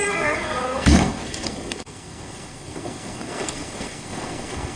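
An interior door shutting with a single firm thud about a second in, followed by low room noise.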